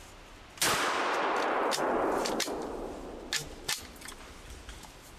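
A single gunshot at a black bear over bait, going off suddenly about a second in and echoing through the forest for about two seconds as it dies away, followed by a few sharp clicks and snaps.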